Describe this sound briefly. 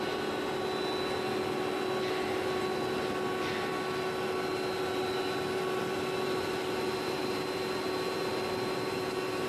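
PVC pipe extrusion line running: a steady machine noise from motors and feeders.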